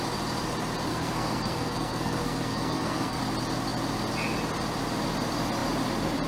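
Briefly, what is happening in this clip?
Scotrail Class 158 diesel multiple unit running into the platform, its diesel engines droning steadily as it approaches.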